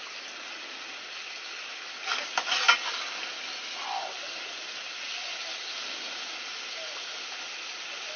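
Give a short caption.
Fish sizzling in a spicy sauce in a metal wok, with a ladle clinking against the pan now and then.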